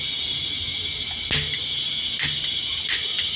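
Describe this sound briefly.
Gas stove burner being lit.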